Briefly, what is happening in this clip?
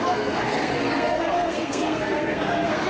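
Steady babble of many overlapping voices: diners chattering together in a busy restaurant dining room.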